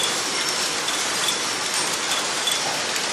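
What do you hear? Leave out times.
Paper cup forming machine running: a loud, dense, steady mechanical clatter.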